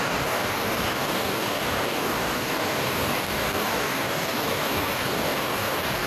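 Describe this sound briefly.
Steady rushing hiss of outdoor background noise.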